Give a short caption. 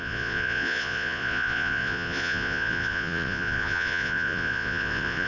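The onboard 2010 Husqvarna WR300 two-stroke dirt bike engine revving up and down as it is ridden along a bumpy dirt trail. Occasional sharp knocks come from the bike hitting bumps.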